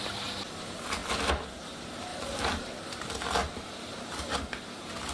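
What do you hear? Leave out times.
Chef's knife slicing through crunchy fried chicken breading on a plastic cutting board.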